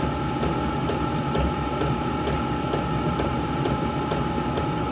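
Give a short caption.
VEVOR diesel air heater running.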